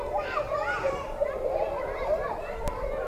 Court-St.-Étienne, Belgique - Ecole de Sart
A school called école de Sart. Sounds are coming from very young children playing.
Court-St.-Étienne, Belgium, 4 September 2015